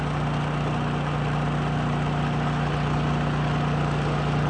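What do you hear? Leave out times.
Engine running steadily at an even speed, with a constant low hum, while the self-erecting jig is raised.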